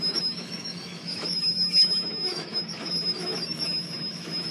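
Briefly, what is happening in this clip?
Train wheels squealing against the rail, a high steady squeal over rumbling clatter.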